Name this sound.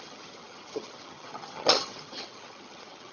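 putty knife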